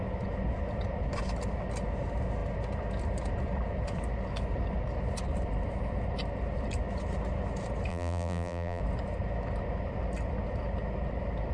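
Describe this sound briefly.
Steady low hum inside a parked car, with scattered light clicks and scrapes of eating with a plastic fork from a foil-covered foam takeout container.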